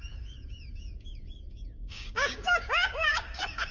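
A woman laughing: high, squeaky giggles that trail off in the first second and a half, then a louder burst of laughter with rising pitch from about two seconds in.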